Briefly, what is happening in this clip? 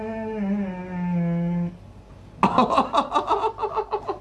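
A man's voice.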